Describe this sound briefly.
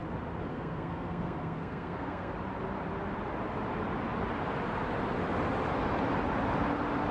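Iyotetsu type 50 tram with nose-suspended traction motors running in on street track and pulling up, its motors and wheels rumbling louder as it nears.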